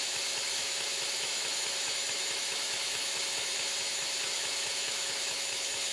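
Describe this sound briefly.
Horizontal belt grinder running with a worn 400-grit belt over a small wheel, grinding the half stop on a pocket-knife blade's tang.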